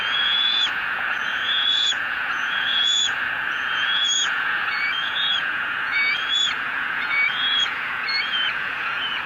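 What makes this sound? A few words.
eaglet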